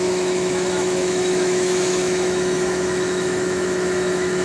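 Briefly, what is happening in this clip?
Compost-processing machinery running with a steady, unchanging motor hum.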